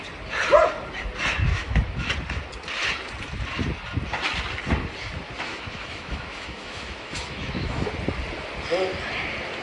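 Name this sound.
dog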